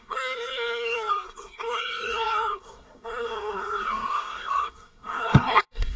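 An infant crying: three drawn-out wails of about a second each with short breaths between, then a brief rising cry that cuts off suddenly near the end.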